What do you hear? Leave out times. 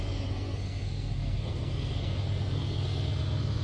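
Norfolk Southern diesel locomotive passing close by, its engine running with a loud, steady low drone over the rumble of freight cars on the rails.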